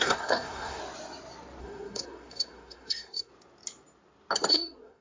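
Small metal parts and the frame of a disassembled Daiwa Tatula baitcasting reel clicking and clinking as they are handled, over a scratchy rustle in the first few seconds. The loudest is a short cluster of ringing metallic clinks a little after four seconds in.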